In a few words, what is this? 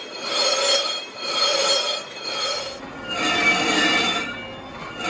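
metal scraping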